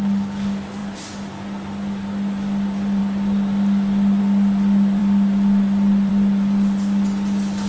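A steady low hum on a single held tone, with a faint brief rustle about a second in.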